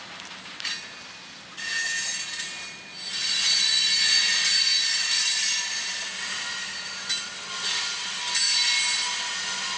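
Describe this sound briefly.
Freight cars rolling past on steel rails, their wheels squealing in thin high-pitched tones.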